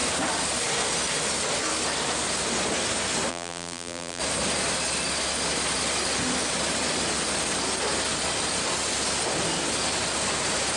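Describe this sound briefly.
Spooner industrial bread line running at its packing end, with conveyors and a crate loader moving bagged loaves into plastic crates: a loud, steady wash of machine noise with no distinct beats.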